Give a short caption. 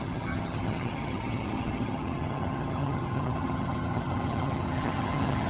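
Diesel fire engines and a ladder truck driving slowly past in procession, engines running and growing louder as they come close.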